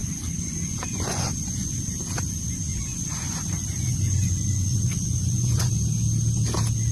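Hand hoe chopping into loose, freshly tilled soil: a few scattered dull strikes, over a steady low hum that grows louder about halfway through and a thin steady high tone.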